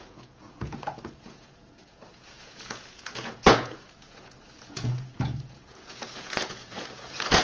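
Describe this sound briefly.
Bubble wrap and plastic packaging crinkling and rustling as it is unwrapped by hand.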